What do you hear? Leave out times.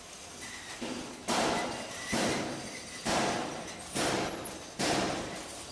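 Chopstick packing machine running.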